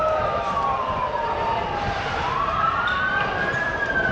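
Vehicle siren wailing, its pitch sliding slowly down and then back up, peaking again near the end.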